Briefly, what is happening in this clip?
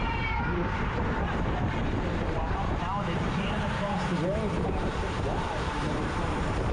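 Steady wind rushing over the microphone of a camera mounted on a road racing bike moving at about 22 to 25 mph.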